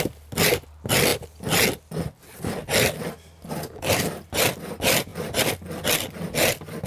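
Hand scrapers rasping over the inside of birch bark, cleaning off lichens and loose bark: a steady rhythm of strokes, about two a second.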